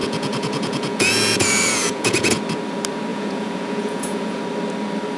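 Sleeping Alaskan husky whining in her sleep: a rapid run of light clicks, about a dozen a second, then a high, wavering whine of under a second, then a few more clicks.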